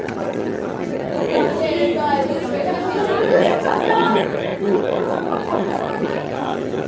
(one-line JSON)
{"title": "Cra 88 con Cll, Medellín, Antioquia, Colombia - Ambiente de cubículos del bloque 10 Universidad de Medellin.", "date": "2021-09-27 11:38:00", "description": "Sonido ambiente de cubículos del bloque 10 de la Universidad de Medellín en la Facultad de Comunicación, se escuchan voces, risas y gritos.\nCoordenadas: 6°13'56.8\"N+75°36'44.8\"W\nSonido tónico: voces hablando.\nSeñales sonoras: risas, gritos e insultos.\nGrabado a la altura de 1.20 metros\nTiempo de audio: 3 minutos con 39 segundos.\nGrabado por Stiven López, Isabel Mendoza, Juan José González y Manuela Gallego con micrófono de celular estéreo.", "latitude": "6.23", "longitude": "-75.61", "altitude": "1578", "timezone": "America/Bogota"}